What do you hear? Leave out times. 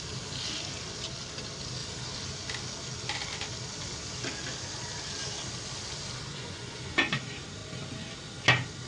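Spatula stirring and scraping potatoes and masala in a nonstick wok while they sizzle.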